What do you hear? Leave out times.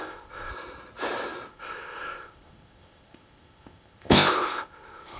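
A man breathing hard through a set of push-ups.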